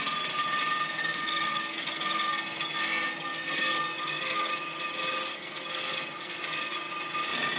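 Blockmaster 85B surfacing machine decking an AMC 258 inline-six cast-iron block: its spinning cutter head takes a very light two-thousandths pass across the deck. The machine runs steadily with a constant whine over a rough hiss of the cut.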